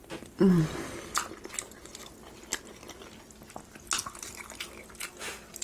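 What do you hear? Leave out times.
Close-miked eating: a person chewing saucy rotisserie chicken and corn, with many sharp, wet mouth clicks and smacks.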